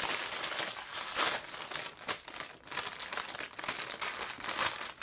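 Clear plastic Lego parts bag crinkling as it is handled and pulled open, a dense, continuous crackle.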